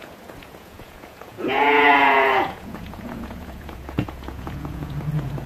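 A sheep bleats once about two seconds in, a wavering call lasting about a second. A single short click follows a couple of seconds later.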